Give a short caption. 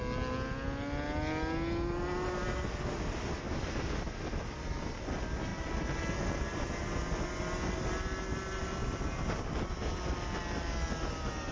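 Heavy wind rush over the microphone of a motorcycle at track speed.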